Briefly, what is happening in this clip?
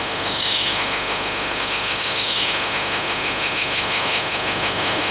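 Steady high-pitched insect chorus.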